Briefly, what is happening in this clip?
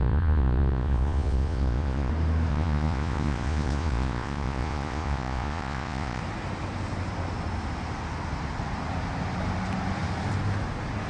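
City street traffic on a wet road: a steady hiss of tyres with vehicle engines.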